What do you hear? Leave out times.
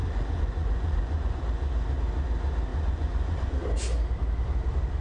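GE diesel-electric freight locomotives running at close range with a deep, steady engine rumble.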